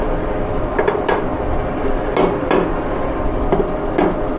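About eight light, sharp metallic taps and clinks, spaced unevenly, as the freshly doweled Harley-Davidson K model aluminium engine case halves are handled and checked on the machine table.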